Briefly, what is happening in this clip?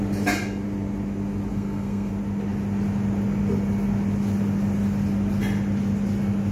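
Steady machine hum, such as a refrigeration unit or fan.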